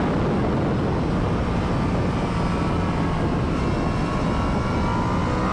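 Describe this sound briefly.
2021 Yamaha R1's crossplane inline-four through an Akrapovic full titanium exhaust at track speed, under a loud, even rush of wind noise.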